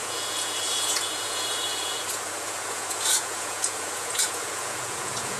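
Eating by hand from a stainless steel plate: fingers mixing and scooping rice and vegetables against the plate, with three short sharp clicks in the middle, over a steady background hiss.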